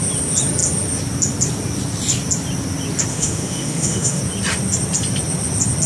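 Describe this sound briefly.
Insects chirping in a faint, high, pulsing chorus, with a few faint short bird chirps now and then.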